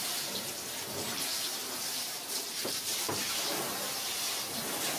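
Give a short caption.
Handheld shower head spraying water onto a dog in a bathtub, a steady hiss as the shampoo is rinsed out of its coat.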